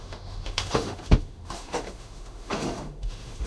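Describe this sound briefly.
Hands handling a cardboard card box and a bundle of cards sealed in black plastic wrap: the wrap crinkles and rustles.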